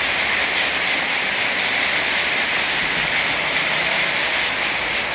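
Steady rain falling on a wet paved street: an even, unbroken hiss.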